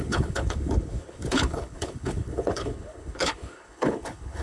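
Scattered clicks and knocks of a plastic flat-screen TV back cover being handled and pried apart, over a low rumble.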